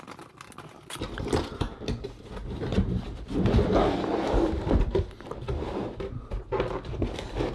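Cardboard laptop box being opened by hand: scattered clicks and scrapes of the cardboard, with a longer rustle of cardboard sliding against cardboard about three and a half seconds in.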